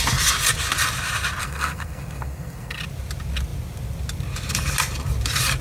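A 15 cm square of origami paper rustling and crackling softly as it is folded corner to corner into a triangle. A sharp click comes about four and a half seconds in, then a louder scraping stretch near the end as the fold is pressed and creased.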